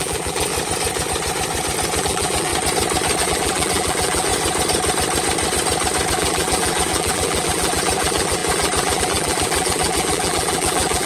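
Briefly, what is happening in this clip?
S1100NL single-cylinder horizontal diesel engine running steadily.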